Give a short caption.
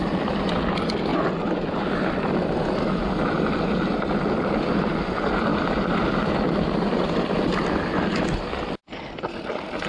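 2021 Polygon Siskiu N7 mountain bike ridden along a dirt trail: a steady rush of tyres on dirt with scattered rattles and knocks from the bike.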